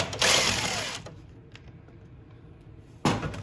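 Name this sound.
power drill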